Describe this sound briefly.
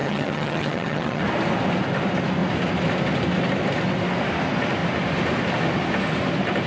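Cabin noise of a Leyland National Mark 1 single-deck bus on the move: its diesel engine runs steadily.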